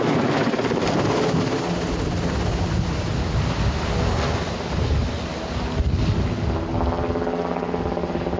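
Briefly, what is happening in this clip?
UH-60 Black Hawk helicopter flying overhead, its rotors and engines running steadily, with the sound changing abruptly a few times.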